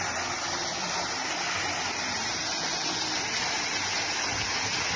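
Fountain water cascading steadily down a sculpted rock face and splashing into the pool below.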